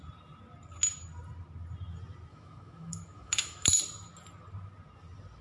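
Small glazed ceramic tiles clinking as they are handled and set down: a handful of sharp clicks with a brief ring, the loudest two close together about three and a half seconds in.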